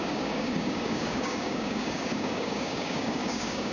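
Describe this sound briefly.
Long container freight train hauled by a JR Freight EF210 electric locomotive passing without stopping: a steady rumble and clatter of wagon wheels on the rails.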